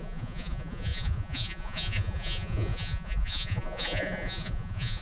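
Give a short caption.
Hand ratchet wrench clicking as the motor-mount bolts are worked loose.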